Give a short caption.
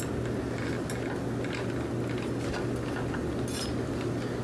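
Hunter Infiniti ceiling fan running on high with a faint steady hum, while its loose switch housing and light kit are handled, giving a few light clicks and taps of plastic and pull chains.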